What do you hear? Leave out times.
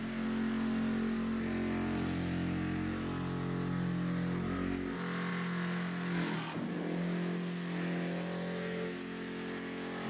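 Handheld electric tile vibration machine running with a steady loud hum, pressed onto a large-format wall tile to settle the adhesive, level it and drive out trapped air.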